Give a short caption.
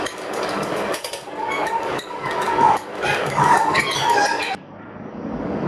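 Soaked mung beans scraped out of a bowl into a stainless steel steamer basket, with repeated clinks and squeaks of the bowl against the metal rim.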